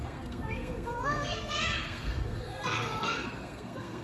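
Several children calling out together in high voices, loudest around the middle, over the rumble of movement on a stage in a hall.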